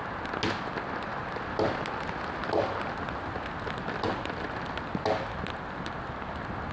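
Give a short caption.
Campfire of split kindling and dry twigs burning fiercely.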